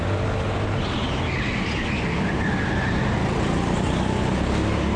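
A 9 hp Pilotkart rental kart engine running hard at race pace, heard from on board the kart. The engine note holds steady, shifting only slightly in pitch.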